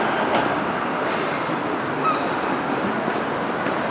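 Steady outdoor street background noise, an even hiss like distant traffic, with a few faint brief sounds over it.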